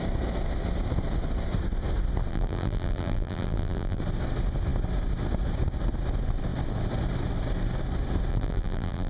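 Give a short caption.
Suzuki V-Strom motorcycle under way on the road: the engine runs steadily while wind rushes over the microphone.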